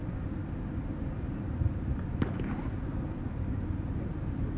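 Outdoor ambience at an athletics stadium: a steady low rumbling noise, with one brief, faint higher sound that falls in pitch about two and a half seconds in.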